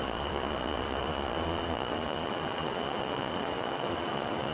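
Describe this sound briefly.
Steady outdoor night ambience: insects chirring at one steady high pitch, with a fainter pulsing chirp above it, over an even hiss.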